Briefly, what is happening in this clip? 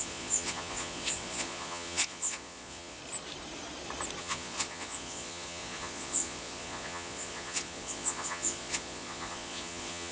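Outdoor ambience of faint, high, short chirps of small birds, with scattered sharp clicks and crackles over a steady hiss.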